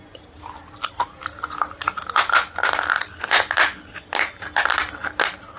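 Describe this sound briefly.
Close-miked crunching and chewing of hard, dry pink bars, sharp crisp cracks as the pieces break between the teeth. The crunching comes in dense runs.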